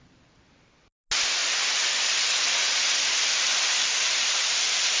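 Thin waterfall falling onto rocks: a loud, steady hiss of falling water and spray that begins abruptly about a second in, after a short faint stretch.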